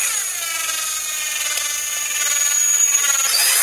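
Cordless drill drilling out a diecast rivet in a toy tractor's base. The motor's whine drops in pitch over the first second as the bit bites into the metal, holds steady under load, then rises again near the end as the load eases.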